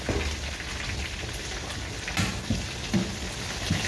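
Curry chicken wings frying in oil in a skillet, a steady crackling sizzle, with a few sharp clicks and knocks of tongs against the pan as the wings are turned.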